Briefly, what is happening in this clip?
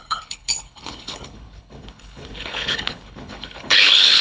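Large angle grinder running with a steady high whine as it cuts into a steel rod.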